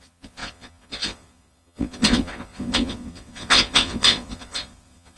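Clicking and tapping on a computer keyboard and mouse. A few scattered clicks come first, then a quick run of keystrokes from about one and a half seconds in that lasts some three seconds, and one last click near the end.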